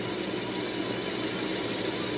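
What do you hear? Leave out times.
Technics RS-1520 reel-to-reel tape deck fast-winding its tape, the reels and motors making a steady whir that grows gradually louder as they run.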